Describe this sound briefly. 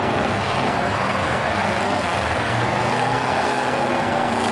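Several demolition derby cars' engines running and revving together, a loud, steady din with engine pitches rising and falling.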